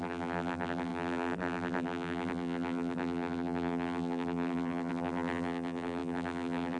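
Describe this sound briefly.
Racing hovercraft's engine and propeller fan droning steadily as the craft runs across the water, a constant hum with only slight wavers in pitch.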